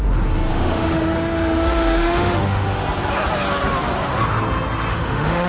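Drift car's engine revving hard, its pitch climbing, falling back and climbing again, with tyres squealing as the car slides sideways through a drift.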